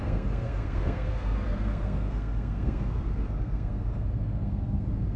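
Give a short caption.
John Deere 7530 Premium's 6.8-litre six-cylinder diesel engine idling steadily.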